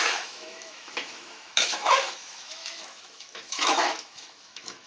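A spoon scraping and stirring raw chicken pieces coated in chilli powder and spices inside an aluminium pressure cooker. The loudest strokes come about every two seconds, with softer scraping between them.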